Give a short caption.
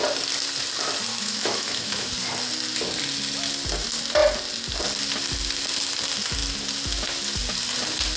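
Onions, carrots and bell peppers sizzling in oil in a pan while they are stirred.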